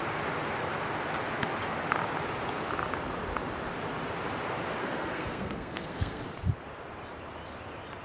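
Steady rushing of a river, louder for the first two thirds and then falling back, with a few light knocks. Near the end a small bird chirps three times, short and high.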